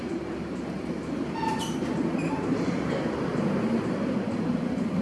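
Steady rumbling of a passing vehicle, growing slightly louder, with a few sharp clicks about one and a half and two and a half seconds in.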